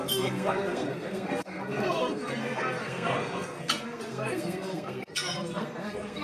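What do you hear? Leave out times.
Busy restaurant chatter: many people talking at once, with a few short sharp clicks.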